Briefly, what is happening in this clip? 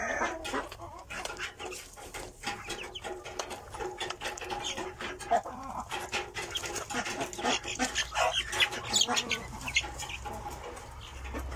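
Young chicks cheeping and clucking in a pen, with many short high calls.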